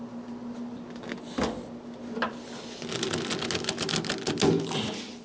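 Flexible corrugated plastic dust hose being twisted and pulled off the inlet of a Wen dust collector's blower housing: a couple of knocks, then a rapid run of crinkling clicks from the ribbed hose flexing, with a sharper knock as it comes free. A low steady hum sits underneath.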